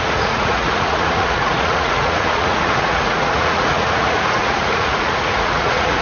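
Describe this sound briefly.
Boise River, swollen in spring, rushing steadily over a shallow riffle: an even, unbroken churn of moving water.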